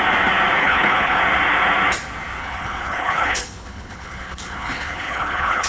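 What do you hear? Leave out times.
Ham radio receiver playing empty band noise, a steady static hiss through its speaker.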